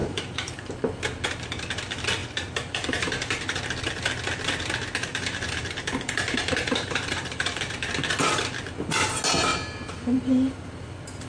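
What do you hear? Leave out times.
Wire whisk beating egg yolks into a warm cream cheese batter in a bowl: a fast run of light clicks of the whisk against the bowl, broken by a few louder knocks and clinks.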